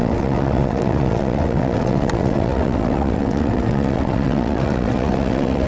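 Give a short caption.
Steady rumble of a Vienna U-Bahn U1 underground train, with a faint click or two.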